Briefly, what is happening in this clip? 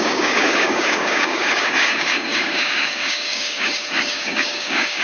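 Handheld electric air blower running, its motor whining steadily under a loud rush of air blown into a laptop's fan vent.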